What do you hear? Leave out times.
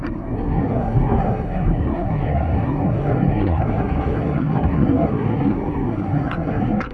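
A small mountain monorail car running steadily along its rail down a steep slope. It makes a continuous mechanical drone with a low hum and a few short clicks and knocks.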